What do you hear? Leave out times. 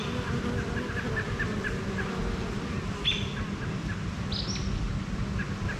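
Honeybees flying around a wooden hive, a steady low buzzing hum.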